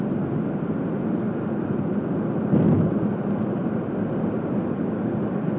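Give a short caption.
Steady road, engine and wind noise inside a car's cabin while driving along a highway.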